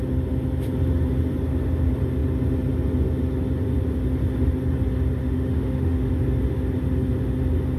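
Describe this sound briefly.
Bombardier Dash 8-400's turboprop engines and propellers running steadily on the ground, heard from inside the passenger cabin as a loud, even drone with several steady tones.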